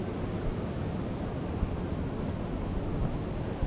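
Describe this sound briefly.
Steady wind noise on the microphone over surf breaking on a sandy beach.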